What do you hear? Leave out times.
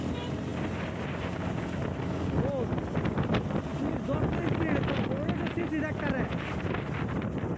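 Wind rushing over the microphone of a moving motorcycle, with the engine's steady hum underneath.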